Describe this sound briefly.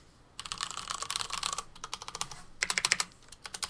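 Das Keyboard 4 mechanical keyboard with Cherry MX Brown switches and stock ABS keycaps being typed on.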